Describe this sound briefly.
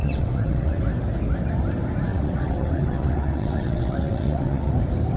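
Outdoor ambience.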